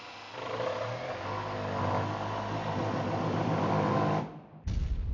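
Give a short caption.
Milwaukee M18 FUEL cordless body grip jigsaw on its auto setting.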